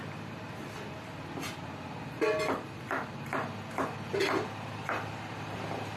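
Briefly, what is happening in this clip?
Kitchen knife chopping carrots on a plastic cutting board: irregular sharp knocks, some singly and some in quick runs of several strokes, over a steady low hum.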